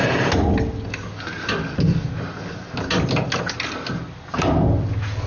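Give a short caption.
Irregular metal clanks, knocks and scrapes as a cast-iron lathe steady rest is unbolted with a wrench and lifted off, and the tailstock is slid up to bring the live centre against the workpiece.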